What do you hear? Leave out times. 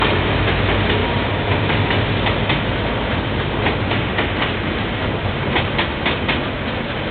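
KiwiRail train passing: wheels clicking over the rail joints, often in quick pairs.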